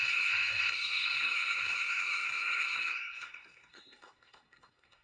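Gymnasium scoreboard horn sounding one loud, steady blast of about three and a half seconds, then dying away. Faint knocks follow.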